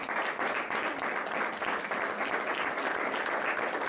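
An audience applauding: many hands clapping at once, dense and steady.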